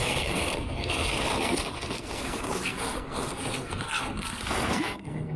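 Crinkling and crackling of the plastic wrap on a case of bottled water as it is handled and pulled off the shelf, an irregular run of rustles and small cracks that eases off near the end.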